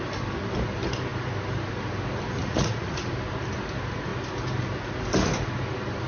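Thin clothes hangers clinking lightly as they are gathered up and set down, with a small click a little under three seconds in and a sharper clack about five and a half seconds in, over a low steady hum.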